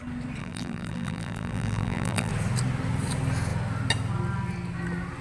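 Mealtime table sounds: a few sharp clicks of chopsticks and spoons against ceramic bowls over a low steady hum.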